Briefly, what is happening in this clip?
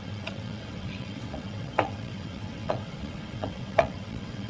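Wooden spoon stirring a thick coconut-milk chicken stew in a metal pot, tapping against the pot's sides in irregular knocks.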